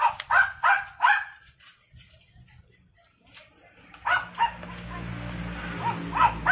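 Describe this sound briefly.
A dog barking in quick runs of three or four barks, repeated several times with pauses between.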